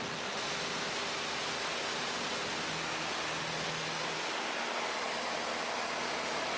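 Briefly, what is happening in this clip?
Cabin noise of a high-wing light aircraft in flight: the piston engine and propeller drone steadily under a constant rush of air.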